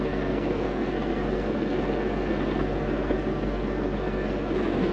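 A heavy vehicle engine idling steadily, with a low, even hum.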